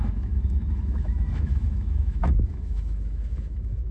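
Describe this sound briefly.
Steady low rumble of a car running, heard from inside the cabin.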